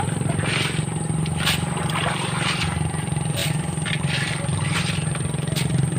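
A steady low motor hum, with scattered light clicks and rustles over it and a thin high-pitched whine.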